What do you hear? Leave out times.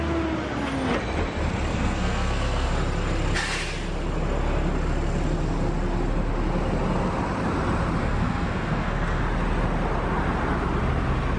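Eurowings Discover Airbus A330's twin turbofan engines running at taxi power with a steady whine and hum.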